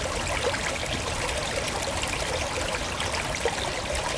Court-St.-Étienne, Belgique - River Ry Sainte-Gertrude
A small river, called "Ry Ste-Gertrude". This is recorded during windy times.